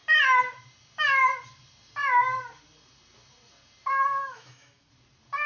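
Domestic cat meowing loudly and repeatedly: five long calls about a second apart, with a longer pause before the last two, each dropping in pitch at the end. Called out while left alone, this is the cat's lonely crying from separation anxiety.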